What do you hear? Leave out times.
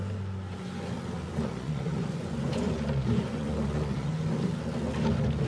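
Bobcat 751 skid-steer loader's diesel engine running at working speed while the machine drives and works its bucket. The engine note sags and recovers several times as the load on it changes.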